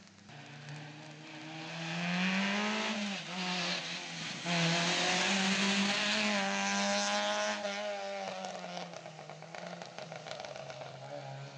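A small race hatchback's engine revving hard as it drives past. It builds up, dips in pitch once about three seconds in, climbs again and is loudest through the middle, then fades. Tyre hiss on wet tarmac runs under it.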